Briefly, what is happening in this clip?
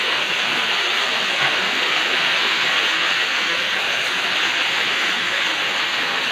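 Heavy rain falling in a steady downpour, a dense, even hiss of water.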